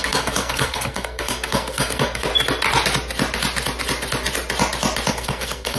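A deck of oracle cards being shuffled in the hands, the cards clicking against each other in a rapid, irregular patter of several clicks a second.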